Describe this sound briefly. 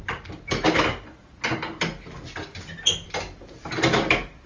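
A wooden door being handled: scattered clicks, knocks and rattles, irregular and unevenly loud.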